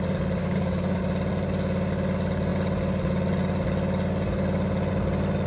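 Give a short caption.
Freshly built Mopar 440 big-block V8 running steadily through open exhaust pipes with no mufflers, during its break-in run on an engine stand.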